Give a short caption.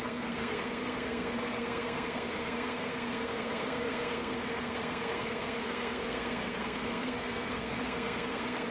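Cruise ship's machinery hum: a steady, unchanging drone with a constant low tone under a wide rush of air.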